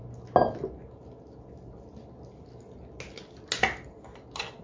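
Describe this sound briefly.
A plastic spoon clicks and scrapes against a plastic cup as wet cat food is scooped out for hand-feeding.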